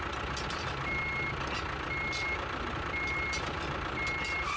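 Vehicle reversing alarm beeping four times, about once a second, each beep a short steady tone, over a steady engine sound underneath.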